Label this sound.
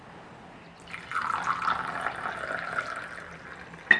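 pouring tea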